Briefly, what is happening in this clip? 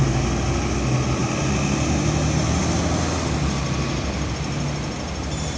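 Double-decker bus driving past, its engine note climbing as it accelerates.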